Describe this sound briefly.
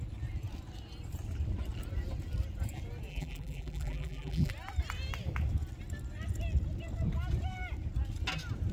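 A horse galloping on a soft dirt arena, its hoofbeats coming as irregular dull thuds over a steady low rumble, with voices in the background.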